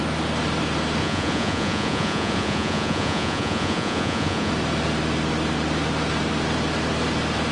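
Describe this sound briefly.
Single-engine Aero Boero AB-115 light plane's piston engine and propeller running steadily at flight power, heard from inside the cockpit. The level holds constant.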